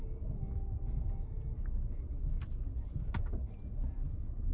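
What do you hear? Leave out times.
Vehicle driving slowly on a rough dirt forest track: a steady low engine and road rumble.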